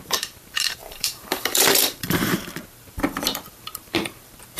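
Irregular clicks and knocks of wooden toy trains and track being handled and clattering against each other, the loudest knock about halfway through.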